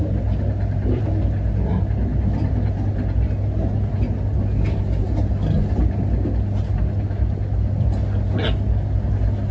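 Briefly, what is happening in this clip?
Piglets grunting and squeaking now and then over a steady low machine hum, with a few sharp knocks.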